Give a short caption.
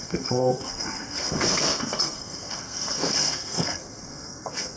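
Intermittent short rustles and scrapes of white flour being scooped and tipped from a mug into a plastic mixing bowl.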